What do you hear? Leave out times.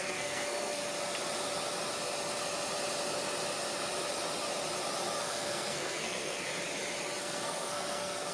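Dyson Cinetic Big Ball upright vacuum cleaner running steadily while vacuuming a rug, with a steady whine over the rush of air.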